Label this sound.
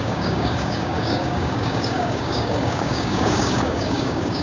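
cement crumbling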